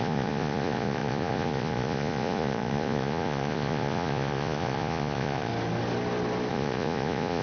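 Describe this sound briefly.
Mercury 8 hp outboard motor running steadily while pushing the boat along.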